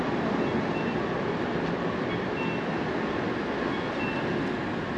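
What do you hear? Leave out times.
A steady roar of city street and construction-site noise that slowly fades.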